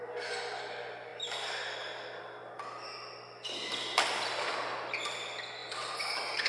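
Badminton rally: sharp racket strikes on the shuttlecock, the loudest about four seconds in, and shoes squeaking in short high-pitched chirps on the court mat, over a steady low hum.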